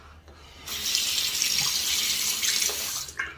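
Bathroom sink tap running as a single-edge safety razor is rinsed under it. The water starts about half a second in and is shut off shortly before the end.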